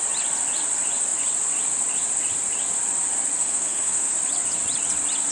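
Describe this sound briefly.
Steady, high-pitched drone of insects, with rows of quick repeated chirps that fade in and out over it.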